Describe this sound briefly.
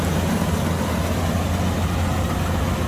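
Kubota combine harvester's diesel engine running steadily with a deep hum.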